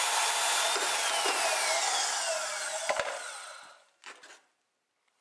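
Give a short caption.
Porter-Cable portable band saw cutting through a snowmobile handlebar, its motor running with a steady high whine.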